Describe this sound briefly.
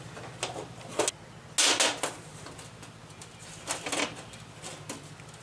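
Scattered sharp clicks and knocks of a metal car door handle and its bracket and spring being worked by hand against a steel workbench, the spring being fitted into its hole.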